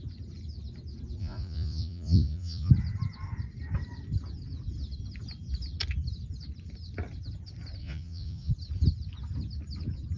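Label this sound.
rooster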